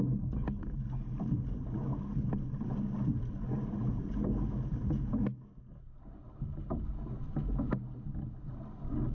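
Water rushing and splashing along an outrigger canoe's hull as the crew paddles, with wind buffeting the microphone and frequent sharp knocks of paddle strokes. The noise drops briefly about five and a half seconds in, then picks up again.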